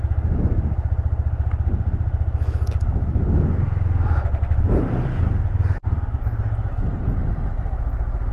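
A Yamaha MT-15 V2's single-cylinder 155 cc engine running steadily at low revs as the motorcycle rolls away at walking pace. The sound drops out for an instant about five and a half seconds in.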